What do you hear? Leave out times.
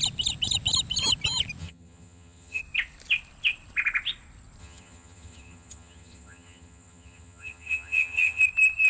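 A songbird singing in about seven bursts of quick, repeated chirping notes.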